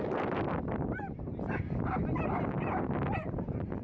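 Dogs yipping and whining, a string of short high whines that bend up and down in pitch.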